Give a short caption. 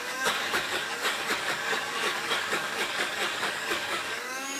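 Prestige mixer grinder's motor running steadily, grinding green chillies in its steel jar.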